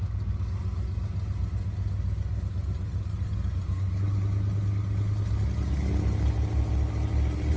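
Vehicle engine running steadily, picking up revs and getting louder from about four seconds in, as a pickup stuck deep in mud is pulled on a tow strap.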